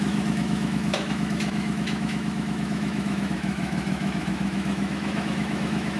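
Triumph Thunderbird 1600's parallel-twin engine idling steadily just after being started, in gear on a stand with the rear wheel and drive belt turning. A couple of light clicks about one and two seconds in.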